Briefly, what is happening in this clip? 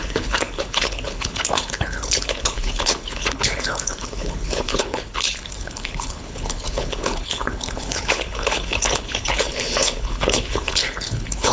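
A person eating rice, curry and meat by hand: chewing and biting, with a steady stream of small clicks and crackles as the fingers mix gravy into the rice.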